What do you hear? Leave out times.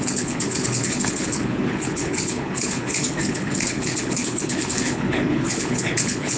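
Grooming scissors snipping through a dog's facial hair: quick, crisp snips in several runs, broken by short pauses.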